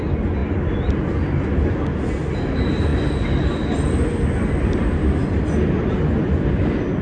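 R46 subway car running at speed through a tunnel: loud, steady rumble and clatter of wheels on rail. A thin, high wheel squeal comes in about two and a half seconds in and lasts a few seconds.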